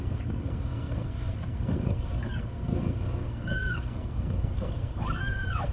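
Domestic cat purring steadily, with three high-pitched mews over it: a short chirp, a brief falling mew, then a longer mew that rises and falls near the end.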